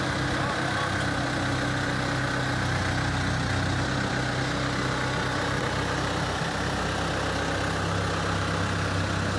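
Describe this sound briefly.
A heavy diesel engine idling steadily.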